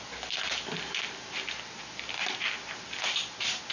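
Parchment paper pattern crinkling and rustling in faint, irregular crackles as it is handled and pins are pushed through it into cotton fabric.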